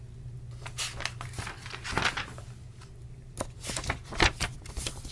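Pages of a paperback picture book being turned and handled: paper rustling and crinkling in several uneven bursts, over a low steady hum.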